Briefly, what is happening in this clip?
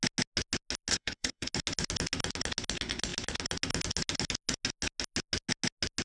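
Bicycle chain clicking against a steel screwdriver shaft held to it, in a rapid, even run of sharp ticks with a few brief breaks.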